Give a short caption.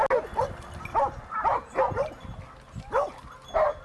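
Hunting dogs barking and yelping in rapid, excited bursts at a wild boar they are holding at bay.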